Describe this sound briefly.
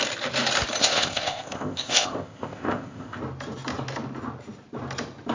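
Thin steamed wooden rib strips being handled and worked into a boat's wooden frame.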